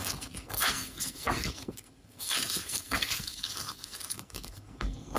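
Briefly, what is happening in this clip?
Soft, irregular rustling and crinkling of a glossy paper CD booklet as its pages are handled and turned by a gloved hand.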